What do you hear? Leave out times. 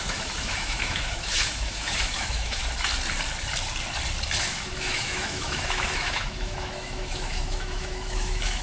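Floor fountain's rows of water jets spraying up from nozzles in the paving and splashing back down onto the wet stone: a steady rush of falling water broken by frequent splashes.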